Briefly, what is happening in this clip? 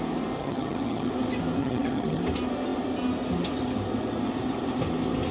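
Steady hum of a GQF Sportsman 1502 cabinet incubator's circulation fan, with a few light clicks from plastic egg trays being handled.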